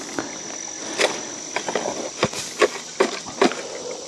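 A shovel striking and scraping into wet mud at a spring, about five sharp strikes, most of them in the second half. A steady high insect drone runs underneath.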